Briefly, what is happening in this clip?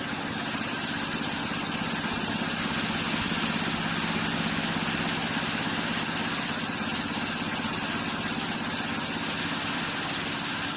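Vertical spiral vibrating elevator running: a loud, steady mechanical hum with a dense hiss over it.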